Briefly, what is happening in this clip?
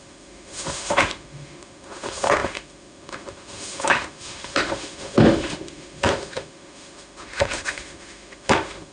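Board game pieces, cards and box insert parts being handled and set in place: irregular clicks, knocks and rustling.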